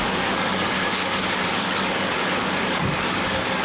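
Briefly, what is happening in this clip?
Rear-loader garbage truck's engine running steadily at the curb.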